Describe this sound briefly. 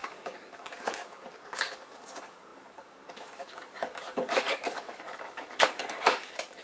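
Hands opening a cardboard product box: fingers pick at its sticker seal and the inner packaging slides out, giving a run of irregular clicks, taps and scrapes on cardboard and plastic.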